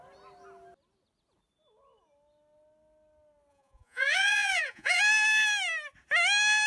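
A wolf pack's chorus of overlapping, wavering howls is faint and far off, stopping about a second in, then one faint drawn-out howl follows. From about four seconds in, a man howls like a wolf three times, loud and close, to call the pack in. Each howl is a short rise and fall about a second long.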